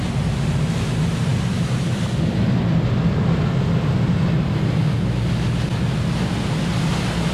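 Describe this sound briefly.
Galeon 440 Fly motor yacht running fast: a steady low engine drone under the rushing hiss of the bow wave and spray, with wind on the microphone.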